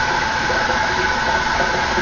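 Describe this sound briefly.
Kitchen machinery running with a steady hissing whir, with a few light knocks and clinks.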